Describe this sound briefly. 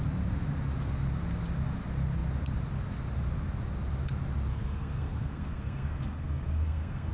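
Steady low engine rumble with a hum that shifts in pitch from time to time, like a motor vehicle running nearby, with a few faint sharp clicks.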